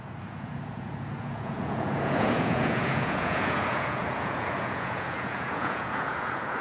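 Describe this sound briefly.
A motor vehicle passing by.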